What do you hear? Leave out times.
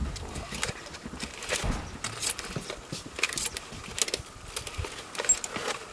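A hedgehog clambering over and nosing in a plastic tub of loose metal screws and nuts: irregular clicks, scrapes and small metallic rattles.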